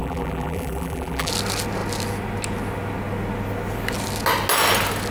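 Wire whisk stirring a thick cream sauce in a stainless steel pot: faint scraping and rattling over a steady electrical hum, with a louder brief scrape near the end.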